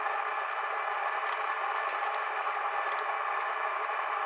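Steady room noise, an even hiss with faint tones, with a few faint scattered ticks.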